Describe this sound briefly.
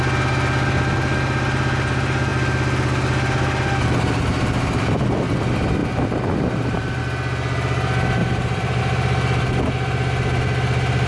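P&H T150 truck crane's diesel engine running steadily.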